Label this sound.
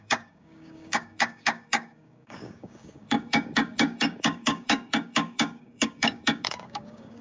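hammering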